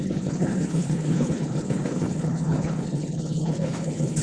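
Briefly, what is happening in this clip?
Quail gravy bubbling at a steady simmer in a nonstick pan over a gas flame, ready to come off the heat.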